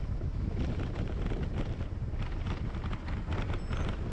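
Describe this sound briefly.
Wind buffeting the microphone and tyre rumble from a mountain bike descending a dirt singletrack, with frequent short rattles and knocks from the bike over the bumps.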